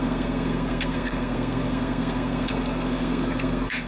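Small plastic clicks as the parts of a plastic toy lap counter are pressed together, with a sharper snap near the end as a piece pops into place. A steady machine hum runs underneath.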